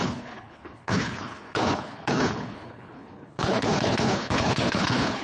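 Gunfire: a few separate shots, each ringing out with a long echo, then a rapid volley of shots lasting about two seconds.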